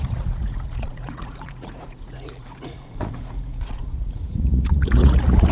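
Double-bladed kayak paddle strokes splashing through lake water, with wind rumbling on the microphone. It goes quieter in the middle and louder again from about four and a half seconds in, with a sharp knock near the end.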